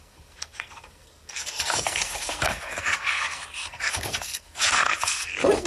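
Paper planner pages being turned and pressed flat by hand, rustling and crinkling, starting about one and a half seconds in and loudest near the end.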